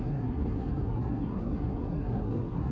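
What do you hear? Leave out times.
Steady in-flight cabin drone of an Airbus A220, heard from a window seat beside its Pratt & Whitney PW1500G geared turbofan engine. The sound is even and unchanging, heaviest in the low bass.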